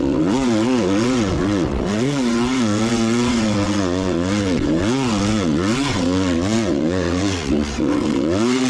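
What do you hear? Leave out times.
Dirt bike engine working hard on a rough trail climb, its pitch rising and falling quickly and continually as the throttle is blipped on and off.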